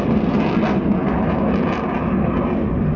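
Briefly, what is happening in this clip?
Fighter jet's engines passing overhead: a steady, loud rush of jet noise that slowly eases as the aircraft moves away.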